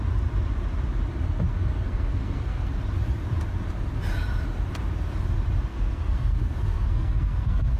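Car cabin noise while driving over a rough, potholed, waterlogged dirt road: a steady low rumble of tyres and engine, with a few knocks from bumps, the loudest about seven and a half seconds in.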